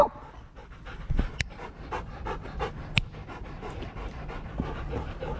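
Dogs panting hard and fast, about three breaths a second, worked up and excited. A short louder sound comes right at the start, and two sharp clicks come through the panting.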